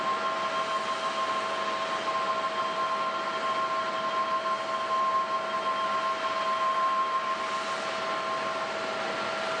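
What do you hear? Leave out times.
Jet airliner engines running steadily: a rushing noise with a whine of several steady tones on top.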